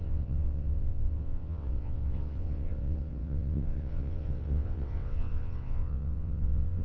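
Adventure motorcycle's engine running steadily at cruising speed, heard from the bike-mounted camera with a heavy low wind rumble.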